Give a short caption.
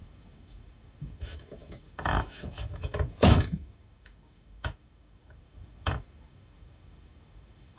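Scattered clicks, knocks and metal clattering as a steel desktop computer case is pried at and taken apart by hand and with pliers.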